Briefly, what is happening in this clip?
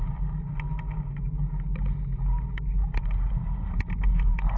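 Dog scooter rolling fast on a tarmac path behind a pulling dog: a steady low rumble from the wheels and wind on the camera, with frequent sharp rattling clicks.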